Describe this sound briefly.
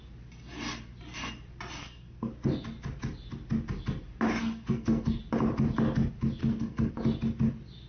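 Knife chopping fresh herbs on a cutting board.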